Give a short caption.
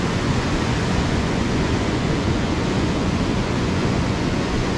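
Steady rush of ocean surf mixed with wind rumbling on the microphone, even and unbroken throughout.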